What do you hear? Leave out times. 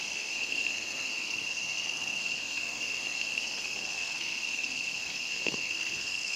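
Steady, unbroken high-pitched insect chorus of the forest.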